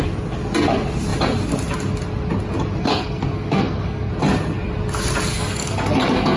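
A glass microwave turntable plate being set onto its roller ring and pressed down onto the drive coupler, giving scattered clinks and knocks, with a quick run of them near the end.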